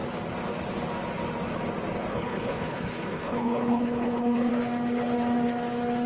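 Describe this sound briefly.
Claas Jaguar 950 forage harvester running under load while chopping maize: a steady machine drone with a strong held pitched tone.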